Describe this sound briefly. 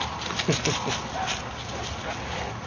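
Dogs moving about on grass and being handled close by: scattered rustles and clicks, with a few faint short whines.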